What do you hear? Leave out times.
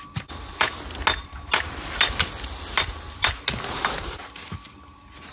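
Hammer blows on stone.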